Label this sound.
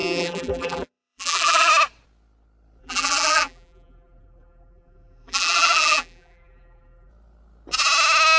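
sheep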